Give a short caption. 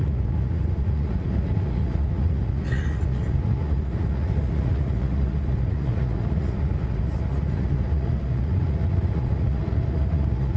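Cabin noise of a Boeing 787-8 taxiing, heard from a seat over the wing: a steady low rumble from the Rolls-Royce Trent 1000 engines at low thrust and the rolling gear.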